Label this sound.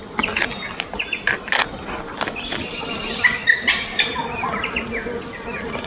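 foil pouch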